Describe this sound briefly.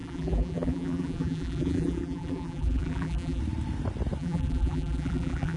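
Several motorcycles riding together, heard from one of the moving bikes: a loud, steady engine and road rumble.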